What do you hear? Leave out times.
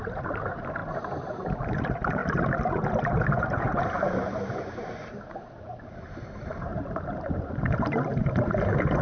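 Scuba regulator breathing underwater: slow breath cycles.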